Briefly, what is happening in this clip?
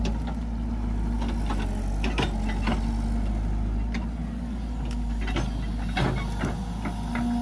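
JCB tracked excavator's diesel engine running steadily.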